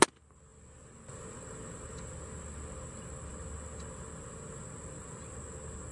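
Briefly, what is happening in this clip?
Baseball smacking into a catcher's mitt.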